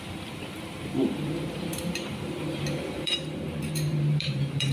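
Eating by hand from ceramic plates: a few light, sharp clinks of fingers and food against the plates, with a low hum of a voice from about a second in.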